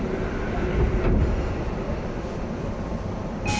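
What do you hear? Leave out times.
Running sound heard inside a Tobu 10030-series electric commuter train: a steady rumble of wheels on rail, broken by four heavy clunks as the wheels cross rail joints or points.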